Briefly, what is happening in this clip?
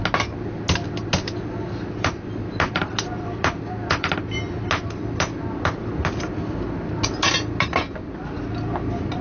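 Blacksmith's hand hammer forging an iron ring on an anvil: irregular sharp blows, each with a high metallic ring.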